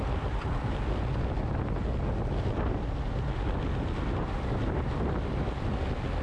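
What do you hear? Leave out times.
Wind buffeting the microphone of a camera on a road bike moving at about 30–36 km/h: a loud, steady low rumble that runs without a break.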